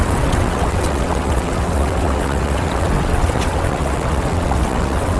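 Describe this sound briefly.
Outdoor lakeshore ambience: a steady rushing noise.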